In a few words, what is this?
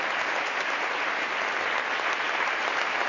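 applause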